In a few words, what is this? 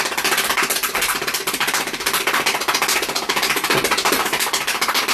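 cat patting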